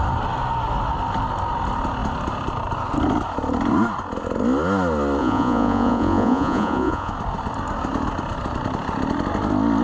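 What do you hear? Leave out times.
Dirt bike engine being ridden hard, revving up and down repeatedly with several sharp climbs and drops in pitch as the rider works the throttle through tight turns.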